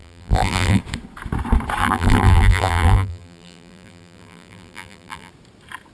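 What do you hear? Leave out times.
Gloved hand rubbing, scraping and knocking on a GoPro camera as it is handled and set back on its handlebar mount.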